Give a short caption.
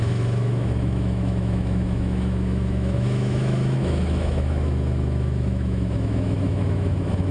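A race car's engine heard from inside the cockpit while lapping, its revs falling and rising with gear changes.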